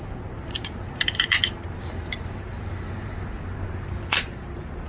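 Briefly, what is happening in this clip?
Stone biface being pressure-flaked with an antler pressure flaker: sharp, irregularly spaced clicks as flakes snap off the edge, a few coming as short scratchy clusters.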